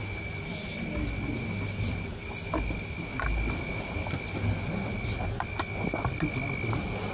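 Night insects, crickets, chirping steadily: a continuous high trill with a fast, even pulsing chirp above it. A few short sharp clicks stand out about two-thirds of the way through.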